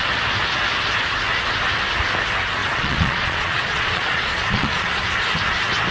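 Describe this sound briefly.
Oztastic ground firework fountain burning, a steady hiss of spraying sparks.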